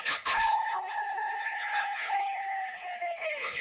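A person's long drawn-out cheering yell, held on one high pitch for about three seconds and then sliding down at the end. It follows a brief burst of noisy voices at the start.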